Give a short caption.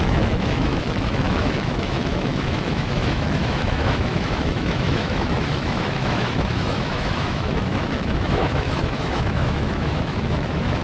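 Yamaha NMAX single-cylinder scooter running steadily at cruising speed, heard under rushing wind on the microphone and road noise.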